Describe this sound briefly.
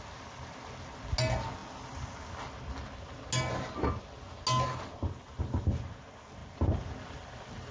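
A metal spoon stirs greens and shrimp in a large metal pot, clinking and scraping against its sides over a steady sizzling hiss.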